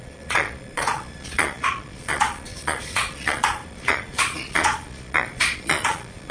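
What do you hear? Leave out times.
Table tennis rally.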